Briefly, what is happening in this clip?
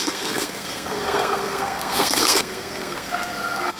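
Intermittent clicks, knocks and scrapes of a spoon and cookware being handled while noodle soup is served and eaten, some short sharp and some longer rustling.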